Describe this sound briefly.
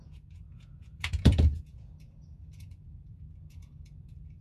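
Scattered light metallic clicks and ticks of a 2 mm Allen key and small parts being worked loose from an airsoft gearbox's selector mechanism.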